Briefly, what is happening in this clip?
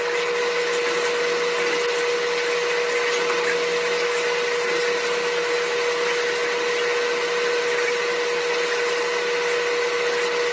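A steady machine hum with a constant mid-pitched tone over an even hiss, unchanging in level.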